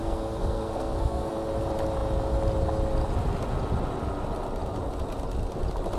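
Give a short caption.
Gilera Stalker 50 cc two-stroke scooter engine running at high revs on a bumpy dirt track. Its pitch drops as the throttle eases a few times.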